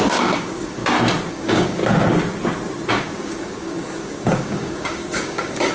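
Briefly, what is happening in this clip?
Plastic kitchen bowls knocking and tapping as chopped onion, chives and coriander are tipped and shaken out of one bowl into a bowl of beaten eggs.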